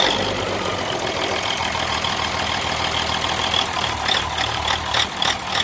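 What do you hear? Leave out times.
Caterpillar 3406B inline-six diesel in a 1995 Freightliner FLD120 idling, close up in the engine bay.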